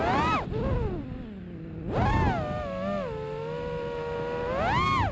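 A high-pitched motor revving up and down in repeated surges, the loudest about two seconds in and another near the end, over low rushing wind.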